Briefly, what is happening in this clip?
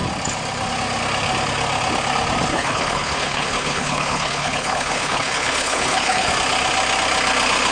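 4BT Cummins turbocharged four-cylinder diesel in a 1952 Ford F5 truck running, a low steady engine sound with a whistle-like tone above it that dips and rises in pitch.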